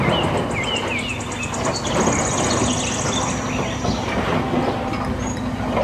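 Wheel loader's diesel engine running as it tips a bucket of dark earth into a dump truck's bed, the load spilling and rumbling in. It cuts off suddenly near the end.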